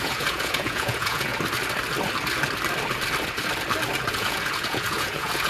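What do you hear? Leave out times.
Garden fountains running with a steady splashing of water. First a single arcing jet from a stone pillar splashes down.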